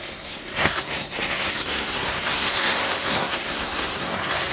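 Plastic packaging crinkling as it is handled close to the microphone: a continuous dense crackle.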